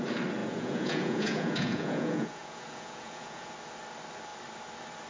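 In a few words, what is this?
film soundtrack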